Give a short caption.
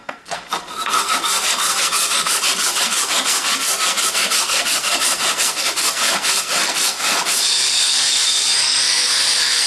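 Wooden hammer handle being shaped by hand, with repeated scraping and rasping strokes on the wood.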